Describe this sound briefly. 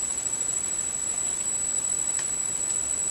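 Steady high-pitched insect drone in forest. A few short crinkles and rustles of plastic wrap being smoothed and stretched by hand break in now and then.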